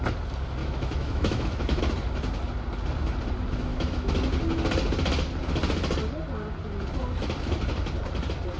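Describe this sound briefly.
Interior of an Alexander Dennis Enviro400 double-decker bus on the move.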